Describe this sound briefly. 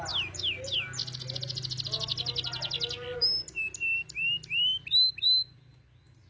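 Domestic canary singing.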